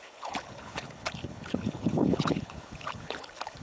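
Water splashing and sloshing irregularly as dogs wade in shallow lake water, loudest about two seconds in.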